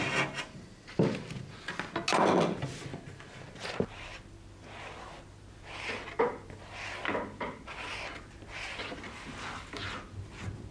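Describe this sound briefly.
Tools and a sheet of leather handled on a wooden workbench: knocks and scrapes.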